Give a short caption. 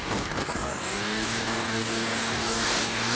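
Electric motor and propeller of a Flyzone Switch RC plane, heard from its onboard camera under steady wind rush.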